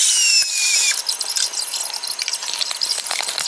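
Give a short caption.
Zip-lock plastic bag of sublimating dry ice crinkling and crackling as it inflates.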